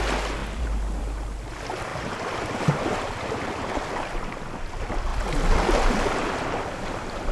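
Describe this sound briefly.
Sea waves breaking on a shore.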